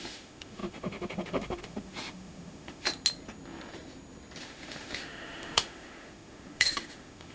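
Scratching at a paper scratch-off lottery ticket: a quick run of small scrapes about half a second in, then a few sharp clicks spread through the rest.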